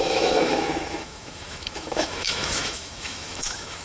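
Pencil drawn along a ruler across a canvas: one soft, scratchy stroke lasting about a second, followed by a few light clicks and taps.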